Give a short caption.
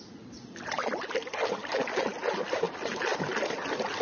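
A hand sloshing and splashing through a bucket of thick, muddy water, with wet squelching and gurgling.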